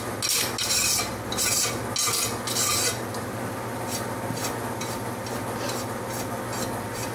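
A razor blade scraping dried paint resist off sandblasted glass in a quick run of short strokes. About three seconds in, this gives way to a bench brush sweeping the loosened paint flakes off the glass, much more softly.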